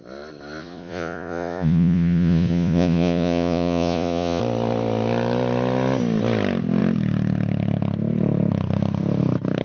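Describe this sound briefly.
Off-road motorcycle engines revving hard as riders ride through mud.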